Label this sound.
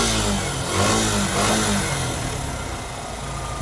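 motorcycle engine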